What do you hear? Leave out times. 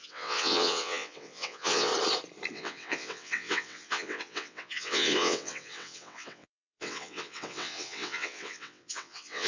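Close-up eating sounds: a wooden spoon scooping and scraping spicy beef small-intestine hot pot mixed with rice from the pot, and chewing with mouth noises, in short, irregular bouts.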